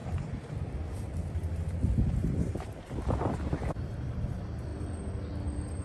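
Wind rumbling on the microphone outdoors, a steady low buffeting, with a few faint ticks and scuffs.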